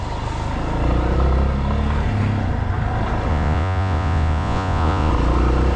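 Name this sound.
motorcycle engine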